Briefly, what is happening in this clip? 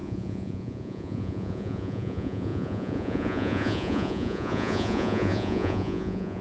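Road traffic passing: vehicle engines going by, a low rumble that swells and fades several times.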